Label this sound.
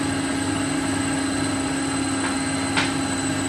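motor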